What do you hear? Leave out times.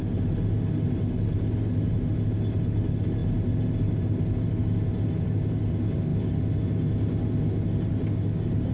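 John Deere 624J wheel loader's diesel engine running steadily under load, heard from inside the cab as a constant low drone with a faint steady whine above it.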